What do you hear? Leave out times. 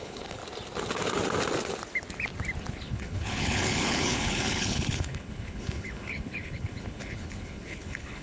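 Mute swan cygnets peeping in short, faint, high calls, in small clusters several times.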